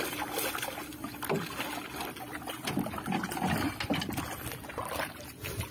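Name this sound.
fish splashing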